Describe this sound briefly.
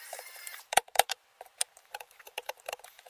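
Chisel paring wood by hand in a dovetail joint.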